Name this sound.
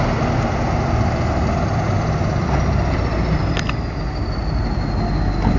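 locomotive engine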